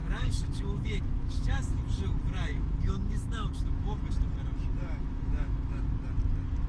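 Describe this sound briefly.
Steady engine and road rumble inside the cabin of a moving passenger van, with a constant low hum beneath a man's talking.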